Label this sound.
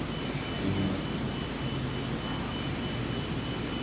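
bicycle riding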